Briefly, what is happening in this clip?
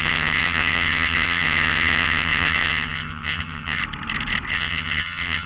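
Off-road vehicle's engine running as it drives along a rough dirt trail, with a steady loud hiss over the engine note.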